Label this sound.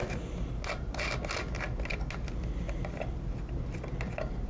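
bipod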